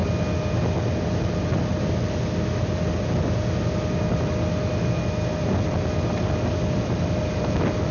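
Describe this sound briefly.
Motorboat engine running steadily at cruising speed: a constant low drone with a steady whine over it, and water churning in the wake.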